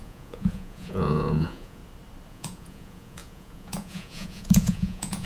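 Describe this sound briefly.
Typing on a computer keyboard.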